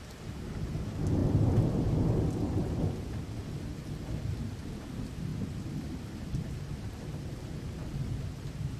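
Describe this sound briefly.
Steady heavy rain with thunder.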